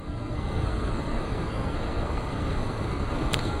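A Dafra Next 300 motorcycle under way: a steady rush of wind on the microphone mixed with engine and road noise, growing slightly louder.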